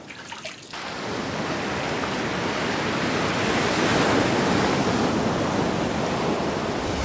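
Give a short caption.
Shower water trickling and dripping.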